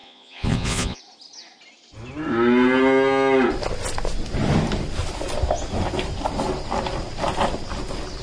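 Cow mooing: one drawn-out moo about a second and a half long, after a sharp click. Then a steady crackling, rustling noise takes over.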